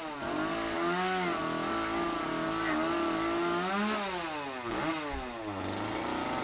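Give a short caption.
Chainsaw carving into a wooden log, its engine revving up and dropping back over and over as the chain bites.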